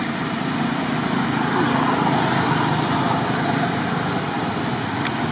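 Steady outdoor background noise, an even rumble and hiss with no distinct event, and one faint click near the end.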